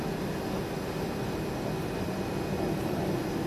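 Batara Kresna diesel railbus running steadily, heard from inside the passenger car: an even engine hum mixed with wheel and track noise.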